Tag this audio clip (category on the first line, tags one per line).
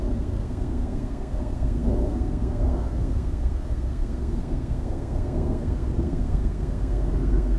Soundscapes > Nature
alice-holt-forest
field-recording
nature
phenological-recording
raspberry-pi
natural-soundscape
soundscape
meadow